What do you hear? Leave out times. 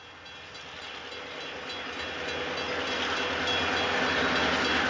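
Five Grand Trunk Western diesel locomotives heading a freight train, their engines growing steadily louder as they approach.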